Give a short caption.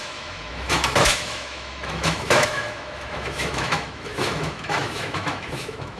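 Diesel pile hammer on a crawler pile-driving rig driving a precast concrete pile.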